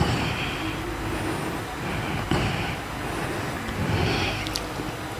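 A quiet pause in amplified Quran recitation: a steady low electrical hum from the sound system, with a few soft breath sounds and small clicks picked up by the microphone.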